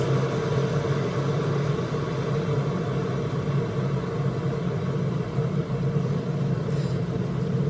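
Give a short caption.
Electric kettle heating freshly added cold water just after being switched on.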